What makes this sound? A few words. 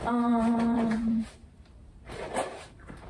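humming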